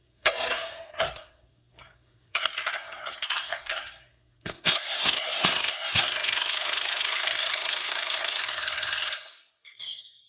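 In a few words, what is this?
impact wrench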